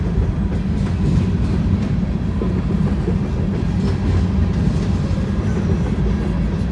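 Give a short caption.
Freight train cars (covered hoppers and boxcars) rolling past close by, with a steady wheel-on-rail rumble and clatter.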